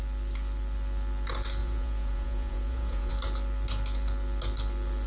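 Computer keyboard being typed on: a short run of separate keystrokes, irregularly spaced, entering a short text label. A steady low electrical hum runs underneath.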